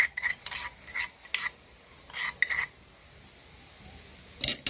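A metal spoon scraping crushed garlic out of a wooden mortar in a series of short scrapes, then two sharp clinks of the spoon near the end.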